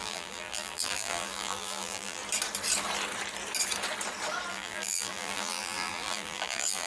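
A steel spoon scraping and clinking against a metal pot as masala-coated chicken pieces are stirred and roasted over a high flame. About six irregular scrapes sound over a faint steady sizzle of frying.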